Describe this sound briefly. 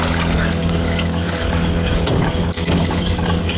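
Water sloshing around a small fishing boat.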